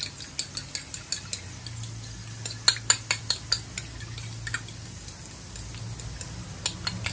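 A fork beating eggs in a ceramic bowl, its tines clinking rapidly against the bowl's sides at about four or five strokes a second, in runs with a couple of short pauses.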